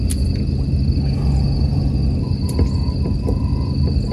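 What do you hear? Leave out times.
Night insects trilling steadily at a high pitch over a low hum that slowly shifts in pitch, with short mid-pitched beeps coming and going in clusters.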